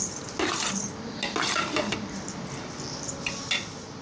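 Metal ladle stirring fried rice in a large metal pot: irregular clinks and scrapes of the ladle against the pot, tailing off toward the end.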